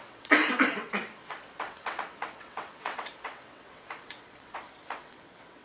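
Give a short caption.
Chalk writing on a blackboard: a string of short, sharp, irregular taps and strokes as the chalk hits and drags across the slate.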